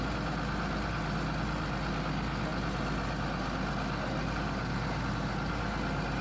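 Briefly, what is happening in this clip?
New Holland TM140 tractor's six-cylinder diesel engine running steadily under way, heard up close from the driver's seat.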